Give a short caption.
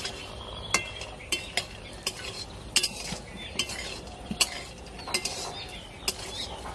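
Metal spatula scraping and clinking against a steel karahi as bori (sun-dried lentil dumplings) are stirred while they fry in mustard oil, with a faint sizzle of the oil underneath.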